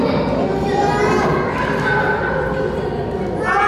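A child speaking.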